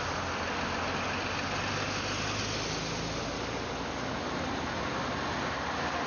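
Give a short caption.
Truck-mounted Cappellotto CapStreet suction road-cleaning machine running: a steady rushing noise over a low engine hum.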